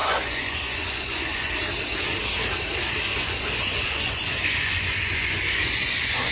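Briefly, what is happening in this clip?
Garden hose spray nozzle jetting water through a heat pump's condenser coil from the inside, rinsing off foamed coil cleaner: a steady hiss that shifts in tone a few times as the spray moves over the coil.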